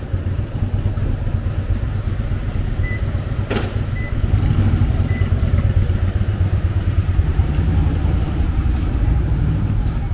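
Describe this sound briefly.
Outdoor ambience with a steady low vehicle rumble and a few sharp clicks.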